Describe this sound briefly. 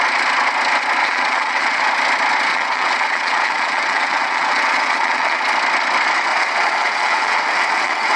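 Farm tractor engine running steadily while it works a post-hole borer mounted on its forklift.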